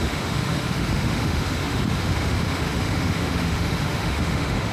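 A vehicle engine running with a low, steady rumble.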